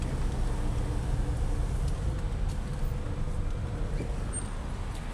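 Car engine and road noise heard from inside the cabin as the car drives slowly: a steady low rumble that eases slightly toward the end as it slows.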